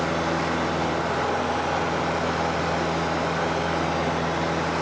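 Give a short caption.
Robin DR400-160's four-cylinder Lycoming O-320 engine and propeller at takeoff power during the takeoff roll and climb-out, heard from inside the cockpit.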